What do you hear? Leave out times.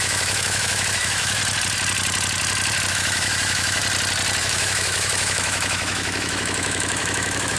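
A Ducati Monster 821's L-twin engine idles steadily through its stock exhaust.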